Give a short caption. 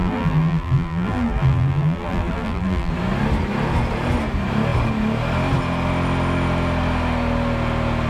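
3.4-litre Toyota Supra race car engine heard from inside the cabin, its revs rising and falling quickly again and again under throttle.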